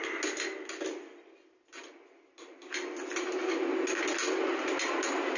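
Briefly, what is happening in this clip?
Screwdriver turning the screws out of the metal side plate of a Canon iR copier's paper pickup unit: short bursts of clicking and scraping.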